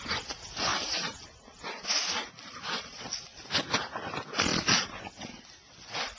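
American Staffordshire terrier working at a mouse burrow, making irregular short, breathy bursts of noise.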